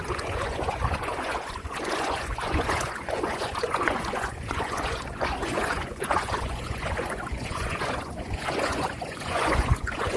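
Bare feet wading through shallow water, sloshing and splashing step after step in an uneven rhythm.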